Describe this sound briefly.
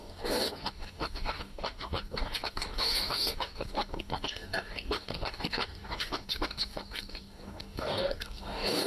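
Close-up eating of enoki mushrooms and noodles in spicy soup: wet chewing and mouth clicks throughout, with several longer slurps of noodles.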